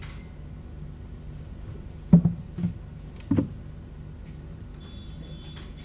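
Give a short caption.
Study-hall room sound.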